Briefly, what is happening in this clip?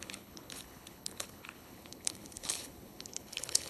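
Yellow slime with foam beads being squished, stretched and lifted by hand, giving irregular small crackles, clicks and squelches.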